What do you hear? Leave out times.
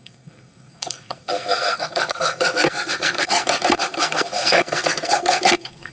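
Handling and assembly noise on a loudspeaker cabinet: scattered knocks and clicks as parts are set in and fitted, with three longer stretches of scraping and rubbing.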